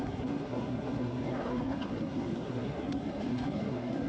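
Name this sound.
diesel locomotive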